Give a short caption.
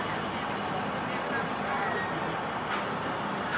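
Inside the cab of a 2006 IC CE school bus, its International DT466 turbocharged inline-six diesel runs steadily as the bus rolls slowly.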